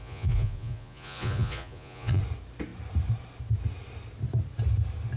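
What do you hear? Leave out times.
Knife slicing a kifli bread roll on a wooden cutting board.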